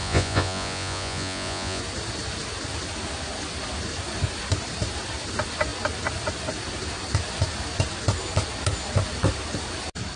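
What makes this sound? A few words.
wood strikes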